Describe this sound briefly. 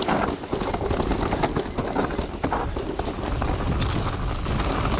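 Wind buffeting the microphone of a GoPro 9 action camera while riding an e-mountain bike down a trail.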